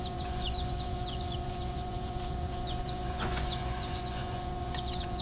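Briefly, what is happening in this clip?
Young chicks peeping.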